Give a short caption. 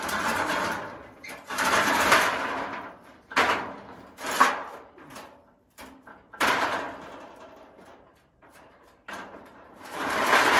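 Scaffolding parts being handled.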